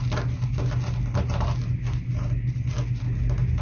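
Potato chips being crushed by hand inside a folded paper towel: faint, irregular crunching and paper crinkling, over a low steady hum.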